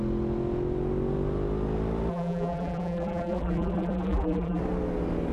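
Yamaha R1's inline-four engine accelerating hard, its note rising steadily for about four seconds, then dropping slightly as the throttle eases off. Wind rush runs underneath.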